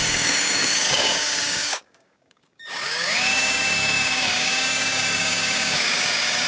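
Cordless drill boring pilot holes through asphalt shingles and roof sheathing into a truss, running with a steady whine. It falls silent about two seconds in, then spins back up, its pitch rising, and runs steadily again.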